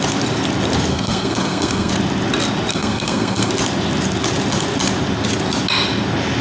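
Wire whisk beating pancake batter in a glass bowl: a fast, irregular run of light clicks and scrapes as the wires hit the glass, with one sharper clink a little past five and a half seconds in. A low steady hum sits underneath.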